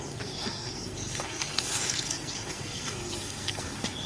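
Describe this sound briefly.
Small birds chirping repeatedly over a steady low rumble.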